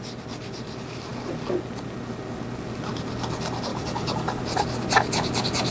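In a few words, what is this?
paintbrush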